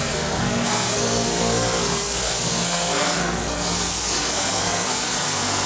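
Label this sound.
compressed air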